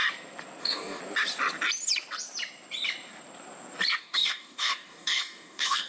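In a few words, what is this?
monkey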